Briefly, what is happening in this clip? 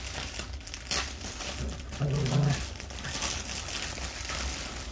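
Clear plastic packaging holding small bags of diamond painting drills crinkling and rustling as it is handled, with a few sharper crackles.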